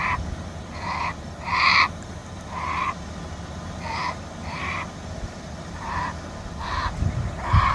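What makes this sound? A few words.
bear cub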